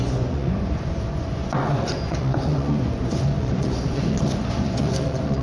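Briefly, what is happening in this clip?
Kitchen knife slicing a cucumber into rounds on a plastic cutting board, the blade knocking on the board at an irregular, unhurried pace.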